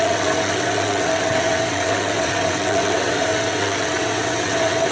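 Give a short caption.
Beko WM5100S front-loading washing machine running, its drum motor giving a steady hum with a whine that wavers up and down in pitch while the laundry tumbles.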